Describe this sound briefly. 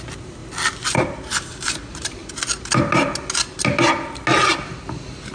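Kitchen knife cutting a red bell pepper on a wooden cutting board: irregular runs of crisp slicing strokes and knocks of the blade on the board, with short pauses between.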